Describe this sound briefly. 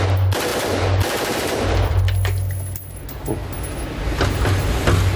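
AR-15 rifle converted to full automatic with an auto sear, firing about six short bursts one after another, the rounds running together in each burst.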